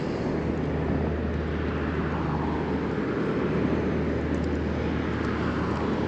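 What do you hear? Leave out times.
Steady low drone of a boat engine.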